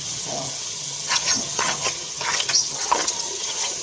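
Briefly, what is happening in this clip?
A pot of sweet potato leaves (matembele) and fish sizzling steadily as it cooks, with a spoon clinking and scraping against the metal pot now and then as it is stirred.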